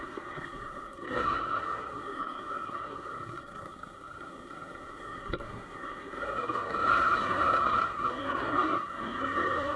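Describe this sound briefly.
Dirt bike engine running under way, its pitch rising and falling as the throttle opens and closes.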